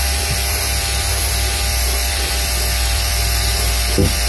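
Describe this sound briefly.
Small airbrush compressor motor humming, with a steady hiss of air through the airbrush.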